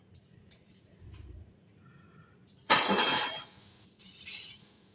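A single sharp clink of kitchenware about three seconds in, ringing briefly, followed by a softer scrape; otherwise only the faint, near-silent dabbing of a silicone pastry brush on the dough.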